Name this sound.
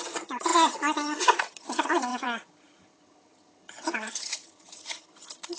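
cutters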